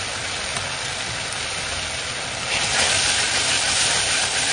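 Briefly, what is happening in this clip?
Onion-tomato masala sizzling in a hot steel kadai.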